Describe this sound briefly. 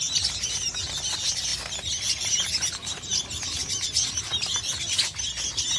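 A crowd of caged young songbirds, sooty-headed bulbul chicks among them, calling continuously in a dense, high-pitched chirping chatter, over a low background rumble.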